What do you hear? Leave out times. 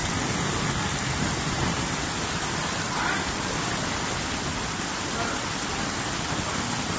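Heavy tropical downpour with floodwater running through a street, a dense steady hiss.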